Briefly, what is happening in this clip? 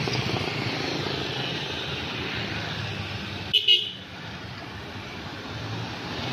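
Passing road traffic: motorcycles and cars going by with engine and tyre noise that swells and fades.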